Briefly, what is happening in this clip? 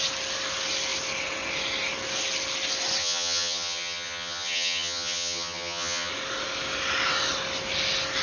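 Pressure-washer jet spraying water onto a laptop keyboard: a steady hiss of spray over a constant hum.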